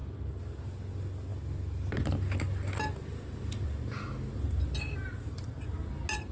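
A glass mug set down on a table with a sharp ringing clink about two and a half seconds in, then a metal spoon scraping and clinking against a plate of food, with one more sharp clink near the end.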